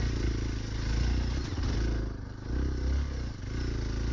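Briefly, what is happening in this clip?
Motorcycle engine climbing a wet off-road trail, its revs and load rising and easing unevenly.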